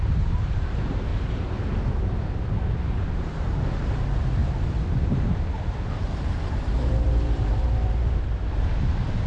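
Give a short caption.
Wind in a snowstorm buffeting the microphone: a loud, steady low rumble.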